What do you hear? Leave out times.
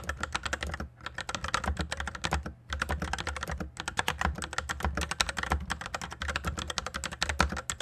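Fast, continuous typing on a Fantech MaxPro MK853 full-size mechanical keyboard with red linear switches.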